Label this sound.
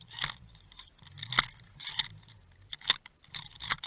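underwater camera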